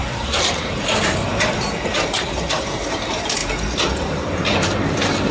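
Irregular mechanical clicks and knocks over a steady background noise.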